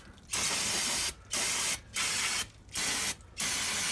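Aerosol brake cleaner hissing out through a straw nozzle in about six short bursts, each lasting up to about a second, as it washes grease off the drum-brake shoes and front spindle.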